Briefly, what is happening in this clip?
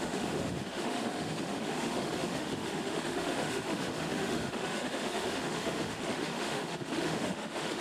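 Narrow-gauge train on the Isle of Man Steam Railway running along the line: a steady rumble with wheels clicking over the rail joints.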